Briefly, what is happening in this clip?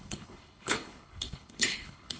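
Small neodymium magnetic balls clicking as they snap together, many sharp irregular clicks, sometimes several in quick succession, with a few short rustling sounds between them.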